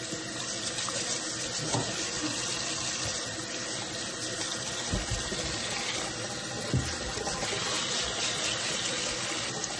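Kitchen tap running steadily into a sink while dirty potatoes are scrubbed by hand under the stream. A few short knocks sound over the water, the loudest about six and a half seconds in.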